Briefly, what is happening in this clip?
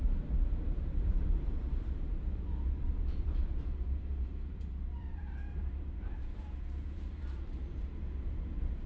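Inside a KiHa 47 diesel railcar with a Komatsu engine, slowing to a stop: a steady low rumble of the engine and running gear.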